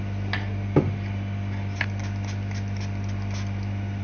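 A steady low electrical hum under a few light taps and clicks of a tool on an ECM circuit board, the loudest about a second in, with faint scratching in between.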